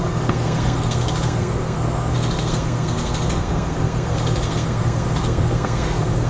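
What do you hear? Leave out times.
Typing on a computer keyboard: short runs of key clicks at irregular intervals, over a steady low hum.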